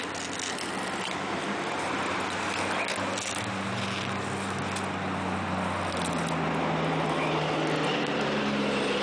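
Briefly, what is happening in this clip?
Sulcata tortoise biting raw corn on the cob, the kernels cracking in scattered sharp clicks.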